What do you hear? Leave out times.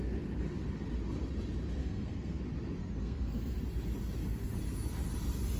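Freight train's tank cars and covered hopper rolling past close by.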